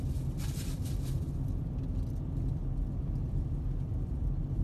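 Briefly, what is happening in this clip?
Moving road vehicle running along a paved road: a steady low engine and road noise.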